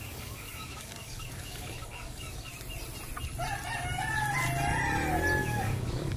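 A rooster crowing once, about three and a half seconds in: one wavering call about two seconds long, over a low steady hum.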